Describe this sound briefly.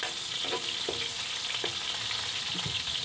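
Sliced onion and garlic frying in hot oil in a wok.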